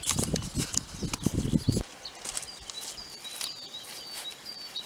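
Rustling and knocking handling noise on the microphone for about two seconds, cutting off abruptly. Then comes a quiet outdoor background in which a small bird repeats a short, high, slightly falling chirp about twice a second.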